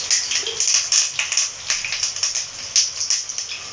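Curry leaves spluttering in hot coconut oil in a pan: irregular sharp crackles and pops over a faint sizzle.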